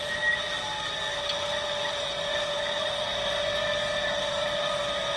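Deutz-Fahr 7250 tractor running steadily under load while ploughing, with a continuous whine over the engine's rumble.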